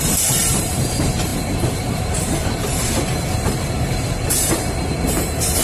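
A diesel-hauled passenger train of ICF coaches running on the track: a steady rumble of wheels on rails with faint clicks at the rail joints. Several short spells of high hiss come and go.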